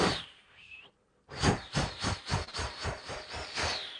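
Imitated bird flight sound acting out the parrot flying away: a short burst, then a run of quick flutter pulses, about four a second, under a high steady whistle that falls in pitch near the end.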